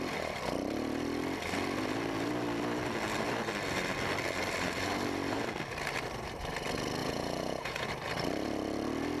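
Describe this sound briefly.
Vintage Honda motorcycle engine revving up and down as the bike is ridden hard over rough grass, its pitch rising and falling again and again, over a steady rushing noise.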